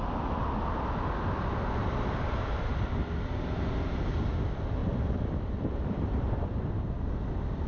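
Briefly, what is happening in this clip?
Steady low rumble of wind buffeting the microphone, mixed with the road noise of a moving bus.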